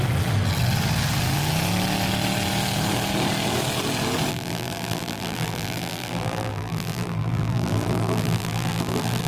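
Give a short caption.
Demolition derby cars' engines revving hard over and over, the pitch climbing and dropping in surges, over a steady din from the arena.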